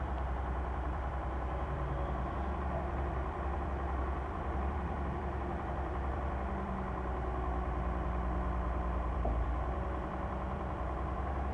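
Komatsu tracked excavator's diesel engine running steadily while the boom, arm and bucket are worked, with a single small click a little under nine and a half seconds in.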